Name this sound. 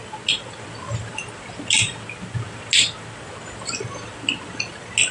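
eating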